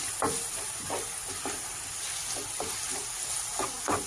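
Wooden spoon stirring onions, peppers and tomato paste in a non-stick frying pan, scraping and knocking against the pan every so often over a faint sizzle of frying. The two loudest knocks come close together near the end.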